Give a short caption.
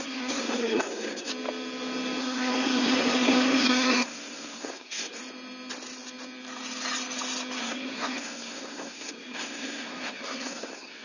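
Hand work on a wooden shadow box frame.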